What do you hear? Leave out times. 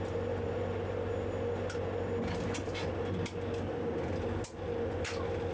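Diesel engine of a DSB MK shunting locomotive running steadily, heard from inside the cab, with scattered light clicks.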